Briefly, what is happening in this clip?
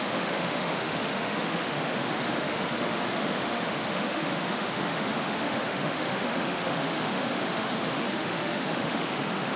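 Fast mountain stream flowing into a limestone cave, a steady rush of water.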